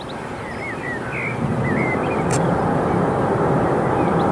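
Jet airliner's engines, a noisy rumble that grows steadily louder from about one and a half seconds in as the aircraft draws nearer. A few short bird chirps come between a half and two seconds in.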